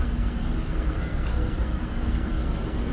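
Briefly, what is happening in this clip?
Steady low rumble of city traffic with a faint engine hum.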